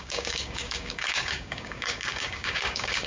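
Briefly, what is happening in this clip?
Plastic wrapper of a block of Fimo Soft polymer clay crinkling as it is handled and unwrapped, in irregular crackling bursts.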